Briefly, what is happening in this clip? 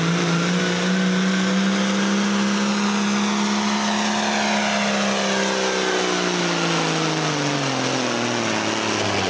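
A John Deere pulling tractor's diesel engine works hard under full load, dragging a weight-transfer sled.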